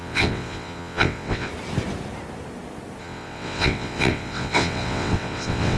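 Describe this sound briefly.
Wooden baton striking the spine of a KA-BAR BK16 knife, driving the blade into wood to make an X cut. Sharp knocks.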